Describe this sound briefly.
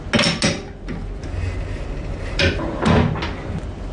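Wood lathe running with a low motor hum while a gouge cuts a spinning wooden blank.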